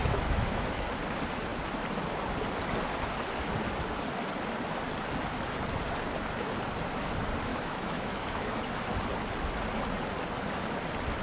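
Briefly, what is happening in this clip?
Shallow stream running over rocks.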